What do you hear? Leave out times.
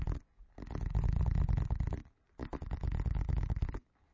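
Close-miked ASMR rubbing and brushing sounds with a heavy low rumble, as of something rubbed right against the microphone.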